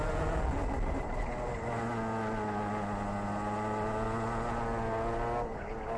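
Racing kart's engine heard close up, running hard. Its note drops about a third of the way in, then climbs slowly as the kart accelerates. Near the end it cuts out briefly as the throttle lifts, then picks up again.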